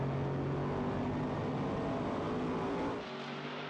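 Drag-racing Chevrolet S-10 pickup's 10-litre engine running at high revs with a steady note, heard from inside the cab. About three seconds in, the sound cuts to the truck heard from trackside, slightly quieter and without the deep low end.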